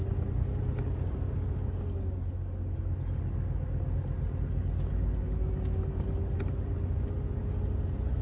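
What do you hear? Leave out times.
Motor vehicle driving on a highway: a steady low rumble of engine and road noise, with the engine's tone rising and falling gently.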